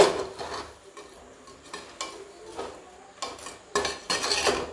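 A metal spoon stirs a thick vegetable and paneer mixture, scraping against the side of an aluminium pressure cooker in a series of irregular strokes.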